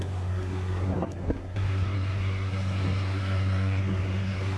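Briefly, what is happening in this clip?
Fendt Favorit 512 C's six-cylinder diesel engine running steadily under load while ploughing, a low, even drone.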